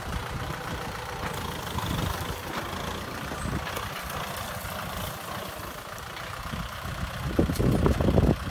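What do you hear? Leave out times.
Kubota M6040SU tractor's diesel engine running steadily as it pulls a disc plow.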